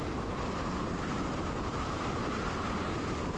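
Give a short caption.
MAN LE 280 B 4x4 truck driving at a steady speed: its diesel engine and tyre noise run evenly, with wind buffeting the microphone.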